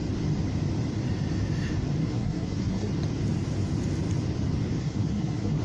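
Steady low rumble inside a FrontRunner commuter train coach rolling slowly alongside a station platform.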